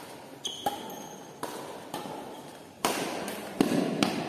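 Badminton racket strikes on a shuttlecock and sneakers squeaking and scuffing on the court floor during a doubles rally, a string of sharp irregular hits with short squeaks, echoing in a large gym hall; the hits come thicker in the last second and a half as the rally ends with the shuttle on the floor.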